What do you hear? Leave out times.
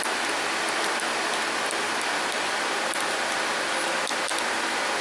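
Small plastic clicks and taps from a plastic action figure being handled while a sword piece is worked onto a peg on its back: about ten short, faint clicks at irregular intervals over a low steady hiss.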